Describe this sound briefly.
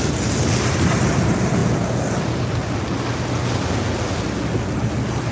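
Choppy harbour water washing and splashing against a rocky seawall, with wind buffeting the microphone.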